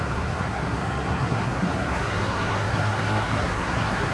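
Steady low rumble of motor vehicle engines running.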